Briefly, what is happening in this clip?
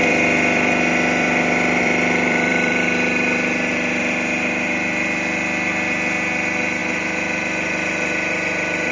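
Hydraulic drum press running: the 5000-watt electric motor and pump of its power unit give a steady hum while the ram drives the press plate down onto a steel drum.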